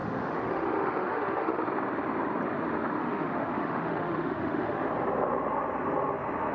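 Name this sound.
helicopter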